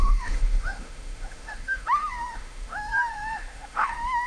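Husky sled dogs whining and yipping: a string of short, high, rising-and-falling cries, one after another.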